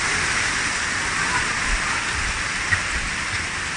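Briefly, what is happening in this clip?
Steady rain falling, an even hiss.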